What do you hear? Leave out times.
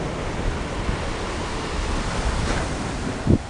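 Wind buffeting the microphone over the wash of surf on the beach, a steady rushing noise.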